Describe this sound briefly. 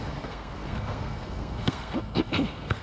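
Nike True Grip basketball bouncing on an outdoor court.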